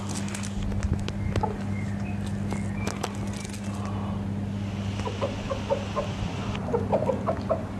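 Pekin bantam chickens clucking: a run of short, soft clucks starting about halfway through, over a steady low hum, with one dull thump near the end.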